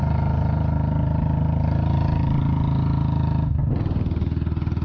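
A vehicle engine running steadily at low speed on a rough downhill road. Its note changes abruptly a little after three seconds in.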